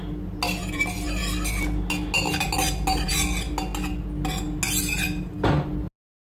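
Wire whisk scraping and clinking against a stainless steel mixing bowl, beating eggs into creamed butter. The sound cuts off suddenly near the end.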